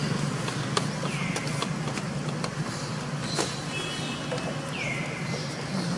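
Outdoor ambience with a steady low hum. Twice an animal gives a short call that drops in pitch and then levels off, about three and a half seconds apart, with a few faint clicks between.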